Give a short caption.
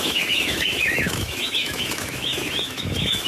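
Red-whiskered bulbuls fluttering their wings in a crowded cage as a hand reaches in among them to catch one.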